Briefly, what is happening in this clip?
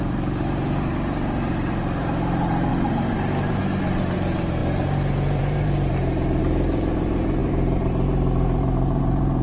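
BMW M3's twin-turbo straight-six engine running at idle and low revs as the car is driven slowly, with a steady even note.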